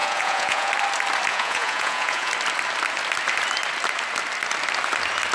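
Large concert audience applauding, many hands clapping together, the applause thinning slightly as it goes on.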